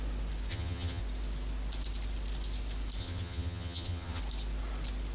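Typing on a computer keyboard: irregular runs of light key clicks with short pauses between them.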